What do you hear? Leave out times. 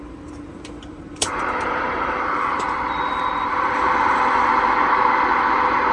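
Stryker SR-955HPC CB radio's speaker giving out steady receiver static hiss.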